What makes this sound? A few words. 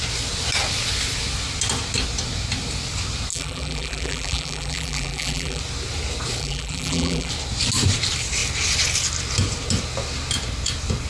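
screwdriver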